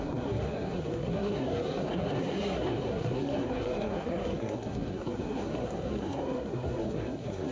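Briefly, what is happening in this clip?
Mountain bike rolling fast over a dirt forest trail, heard from a helmet-mounted camera: a steady rumble of tyres on dirt and leaves with scattered clicks and rattles from the bike over bumps.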